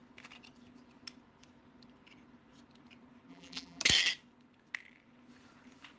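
Hands working electrical wire with a wire cutter: light clicks and rustles of the wire and tool, and one loud, short scrape with a thud about four seconds in.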